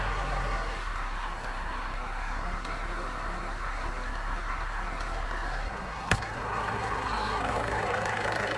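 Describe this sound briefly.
Tractor engine running steadily, heard from inside the cab, its note shifting a few times.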